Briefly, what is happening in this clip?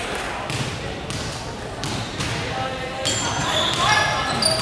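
A basketball game on a hardwood court: the ball bounces as it is dribbled and passed, amid short knocks and players' shouts.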